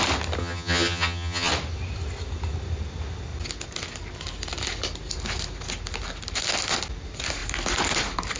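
Crinkling and rustling of something being handled, with a few sharp clicks, in two louder spells: one just after the start and another about six and a half seconds in.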